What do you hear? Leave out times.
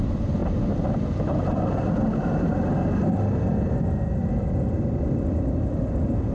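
Motorcycle engine running steadily at road speed, heard close from a camera mounted on the bike.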